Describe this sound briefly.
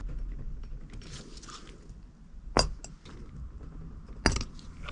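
Metal parts and hand tools clinking against an aluminium cylinder head while valve stem seals are fitted: a few sharp clicks.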